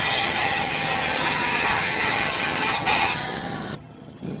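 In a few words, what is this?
circular saw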